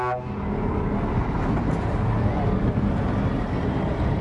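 Scania tractor unit pulling a container trailer drives close past, its diesel engine running and tyres rolling in a steady loud low noise. A short high toot sounds right at the start.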